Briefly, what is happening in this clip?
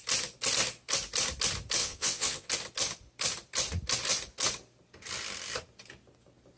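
Manual typewriter being typed on quickly.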